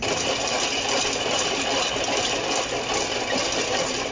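Hand-cranked stovetop popcorn popper being turned on a gas burner, its stirring rod sweeping popcorn kernels around the bottom of the aluminium pot in a steady rattle, before any popping.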